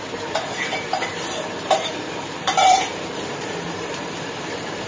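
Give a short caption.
Onion-tomato masala sizzling in hot oil in a nonstick pot, with scattered knocks and scrapes of a wooden spatula and a steel cup against the pan as curd is added.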